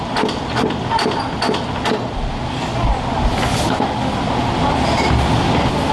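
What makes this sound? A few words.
knife chopping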